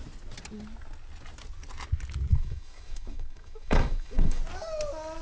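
Car doors shutting with heavy thunks: a pair right at the start and two louder ones about three and a half seconds in, with shuffling footsteps between them.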